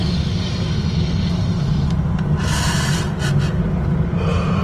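Close, breathy mouth sounds of a man drawing on a blunt, with a sharp rush of breath about three seconds in and another near the end. A few light clicks follow the first rush, over a low steady hum.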